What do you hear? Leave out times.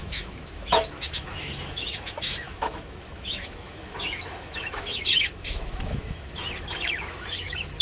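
Budgerigars chirping and warbling in short high calls.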